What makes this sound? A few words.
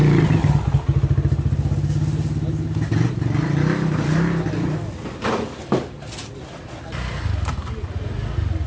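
motorcycle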